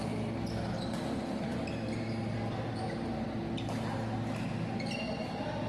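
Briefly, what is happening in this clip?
Badminton rally.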